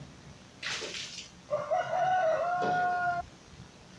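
A rooster crowing once, one call of about a second and a half held on a steady note before it breaks off, preceded by a short breathy rustle.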